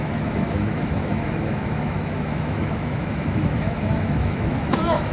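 Tennis ball struck by a racket, one sharp crack about four and a half seconds in, over a steady background murmur of spectators and a low hum.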